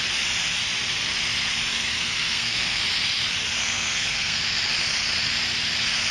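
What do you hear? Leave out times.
Aerosol can of flat black spray paint hissing steadily in two long bursts.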